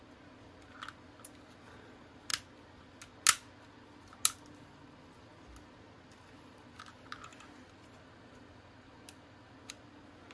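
Scattered light clicks of small metal parts in a CZ P-07 pistol's polymer frame as the trigger bar, ejector and springs are pressed and fitted into place by hand. About seven sharp clicks at uneven intervals, the sharpest about three and a half seconds in.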